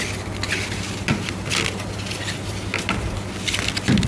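Clear plastic blister pack with its card backing being handled: a string of crackles and sharp clicks from the stiff plastic as it is picked up and turned over, the loudest click about four seconds in.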